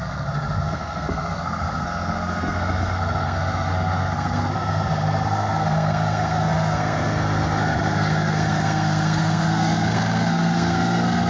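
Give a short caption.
1981 Ford 9000 tandem-axle grain truck's diesel engine running as the truck drives past.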